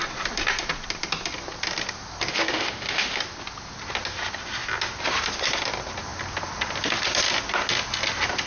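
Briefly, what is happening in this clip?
Plastic kidney grille being worked out of a car bumper: irregular clicks and rattles as its retaining tabs are pressed down and the grille is pulled and jiggled free.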